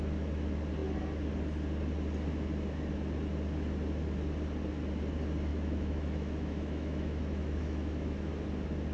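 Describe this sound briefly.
Steady low drone of diesel generator sets of an End-on-Generation power car running, a constant hum with a few steady overtones.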